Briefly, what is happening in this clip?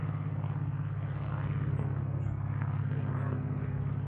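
Small single-engine propeller plane towing an advertising banner overhead, its engine and propeller droning steadily.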